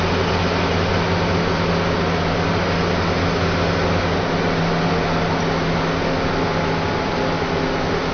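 A bus driving at steady speed: a continuous low engine drone under even road and tyre noise.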